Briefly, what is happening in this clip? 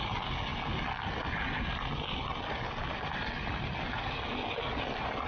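Mountain bike tyres rolling over a loose gravel path: a steady crunching with many small clicks and rattles, over a low rumble of wind on the microphone.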